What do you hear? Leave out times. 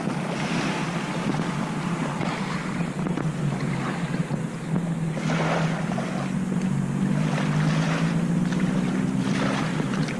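A distant engine droning steadily.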